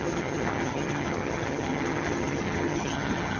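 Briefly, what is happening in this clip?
A passenger train's coaches pass close by at speed, their wheels running loudly over the track.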